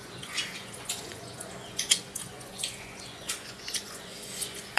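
Wet mouth and finger sounds of people eating curry by hand: scattered lip smacks and sucking clicks, the sharpest about two seconds in and just before the end, over a steady low hum.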